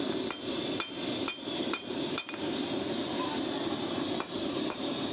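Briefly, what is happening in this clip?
Hand hammer striking a red-hot steel blade, forged from a horseshoe rasp, on an anvil.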